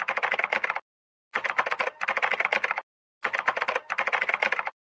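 Rapid typing on a computer keyboard, in three bursts of quick key clicks about a second and a half long, each with a brief break inside it.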